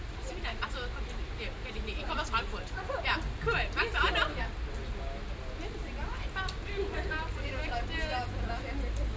Binaural recording of the square. Second of several recordings to describe the square acoustically. Here is a dialogue between some people audible, someone tries to sell something.
Koblenz, Germany, 19 May 2017